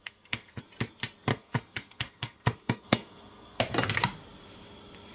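Metal hand-operated flour sifter clicking as it is worked, about four clicks a second for some three seconds. Then a brief clatter, which is the sifter being set down in a glass bowl.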